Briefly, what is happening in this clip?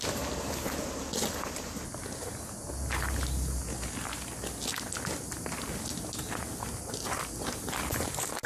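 Footsteps on the gravel ballast of a narrow-gauge railway track: a few people walking, their steps making irregular short crunches.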